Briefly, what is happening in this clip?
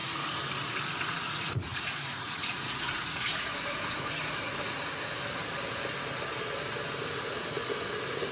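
Water running steadily from a tap into a sink while the face is rinsed with cupped hands.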